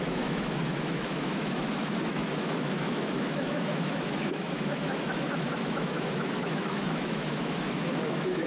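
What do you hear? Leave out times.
Crickets chirping in a steady run of short, evenly spaced high chirps, over a constant background hiss.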